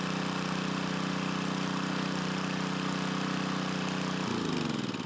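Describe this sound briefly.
Gas-engine pressure washer running while its wand sprays.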